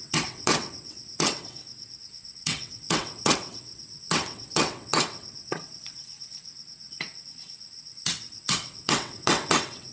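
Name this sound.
brick knocking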